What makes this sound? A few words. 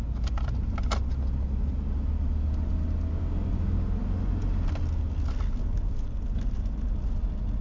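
car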